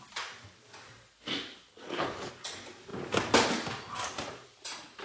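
Household clatter: a string of sharp knocks and bangs, about half a dozen over a few seconds, as dishes and containers are handled and set down in a kitchen.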